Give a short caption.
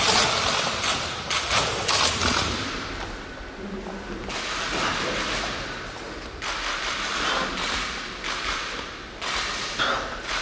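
Scattered thuds and knocks of hex dumbbells being handled and lifted in a large, bare gym room, with voices.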